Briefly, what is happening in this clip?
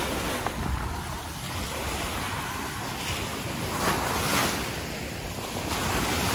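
Small waves breaking and washing up over a sandy beach.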